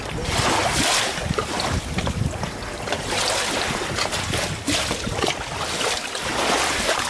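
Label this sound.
sea waves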